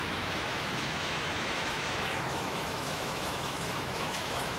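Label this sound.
background noise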